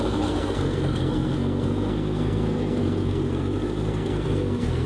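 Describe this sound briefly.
A supercar's engine running at low speed as the car is driven slowly out of the shop.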